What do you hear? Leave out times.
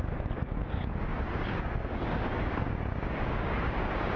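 Steady wind rush on the onboard camera microphone of a radio-controlled slope glider in flight, with no motor sound.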